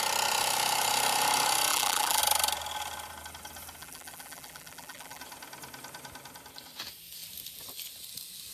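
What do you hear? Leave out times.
Mamod model live-steam traction engine running: its small single oscillating-cylinder steam engine chuffs rapidly with a hiss of steam.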